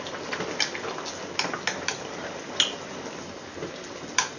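Eating sounds at a hot pot meal: scattered soft clicks from chopsticks and chewing, over the faint steady hiss of the simmering pot.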